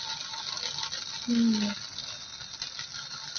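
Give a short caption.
Banana-leaf parcels grilling directly over a gas stove flame: a steady hiss with sizzling and crackling from the scorching leaves.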